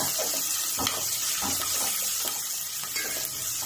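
Green chillies and whole spices sizzling in hot oil in a metal pot, a steady hiss, while a wooden spatula stirs them with irregular scraping strokes.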